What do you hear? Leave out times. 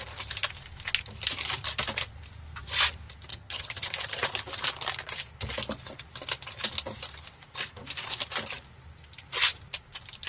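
Clear plastic packing bags crinkling and rustling in quick, irregular bursts of crackle as fabric pouches are slipped in and packed.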